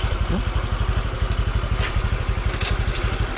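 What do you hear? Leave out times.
Honda Super Cub C125's air-cooled single-cylinder four-stroke engine idling steadily with an even, rapid pulse.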